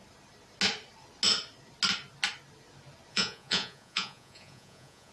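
A steel spoon clinking against the side of a small bowl while stirring condensed milk into fresh cream: about seven sharp clinks, in a run of four and then a run of three.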